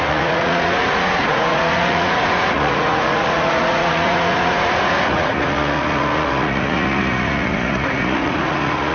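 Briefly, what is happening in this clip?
Racing motorcycle engine at hard throttle, heard close to its exhaust. The pitch climbs as it accelerates and drops sharply several times as the rider brakes and shifts down for corners.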